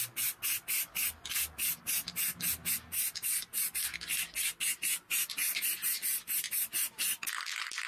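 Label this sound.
spray can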